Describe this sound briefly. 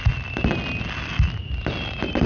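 Aerial firework shells bursting in irregular succession.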